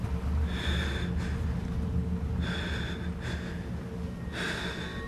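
A man breathing heavily and unsteadily, about five audible breaths, over a low steady rumbling drone.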